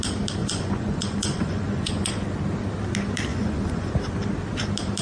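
Small push-buttons on an e-bike display's handlebar button pad clicking as the battery voltage setting is stepped through: about a dozen short, sharp clicks, often in quick pairs, spread over several seconds.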